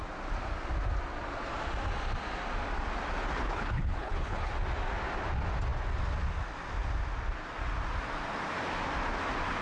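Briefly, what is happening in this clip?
Heavy wind buffeting on an unshielded microphone over passing street traffic.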